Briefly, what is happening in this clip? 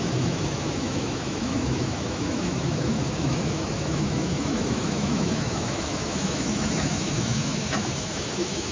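Cigarette-pack binding machine and its inspection conveyor running, a steady, even mechanical noise with a constant hiss over it.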